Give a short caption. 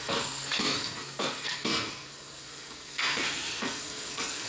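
Sharp metal-on-metal knocks from tools working on a car's front suspension strut.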